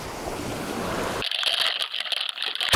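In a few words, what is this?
underwater camera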